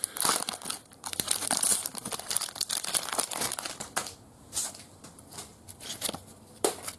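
Foil wrapper of a trading card pack crinkling and tearing as it is opened, then a few short clicks and rustles as the stack of cards is pulled out and handled.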